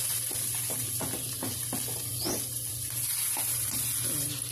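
Wooden spatula stirring chicken adobo in an aluminium wok, clicking and knocking against the pan many times over the steady sizzle of the sauce.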